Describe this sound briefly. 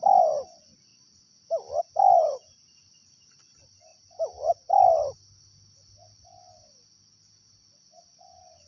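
Spotted doves cooing.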